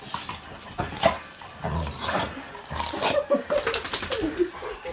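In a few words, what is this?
dog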